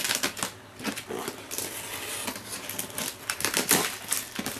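A box cutter slicing through packing tape and plastic wrap on a cardboard box, with irregular scratching and crackling of the tape and plastic as hands pull at it.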